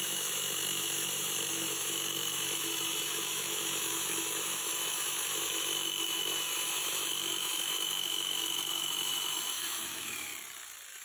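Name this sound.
jigsaw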